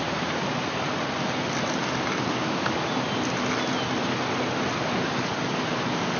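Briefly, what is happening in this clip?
Steady rushing noise, even and unbroken.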